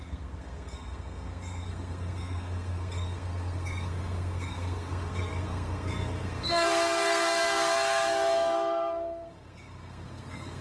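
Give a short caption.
Caltrain EMD F40PH diesel locomotive approaching, its engine growing steadily louder.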